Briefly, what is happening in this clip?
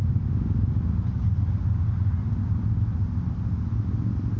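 A steady, loud low rumble of outdoor background noise.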